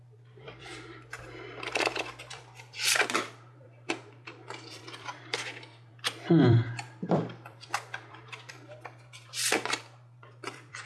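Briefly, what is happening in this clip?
Tarot cards being shuffled and laid out by hand: irregular crisp snaps and swishes.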